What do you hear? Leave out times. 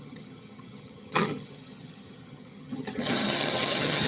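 Kitchen tap running into a stainless steel sink.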